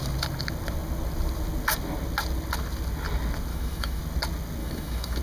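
Syrian hamster nibbling a snack with its teeth: faint, irregular small clicks, a few sharper ones in the middle, over a low steady hum.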